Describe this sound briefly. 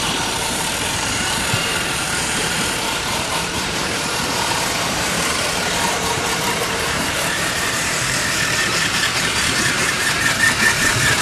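Steady low outdoor rumble, like distant road traffic.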